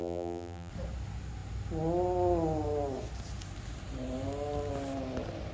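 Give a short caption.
Kitten growl-yowling over a freshly caught gecko.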